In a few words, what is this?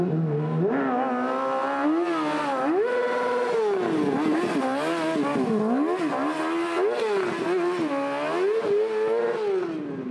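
motorcycle engine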